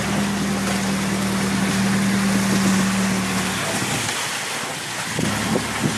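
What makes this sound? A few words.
boat engine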